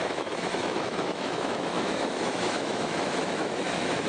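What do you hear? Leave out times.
Motor boat's engine running steadily, with wind and water rush on the microphone.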